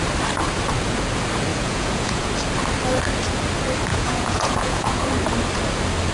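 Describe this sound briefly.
Plastic binder sleeve pages holding trading cards being handled and turned.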